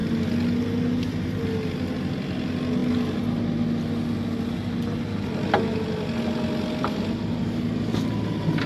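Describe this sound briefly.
A motor engine drones steadily, its pitch wavering slightly, with a few sharp clicks over it.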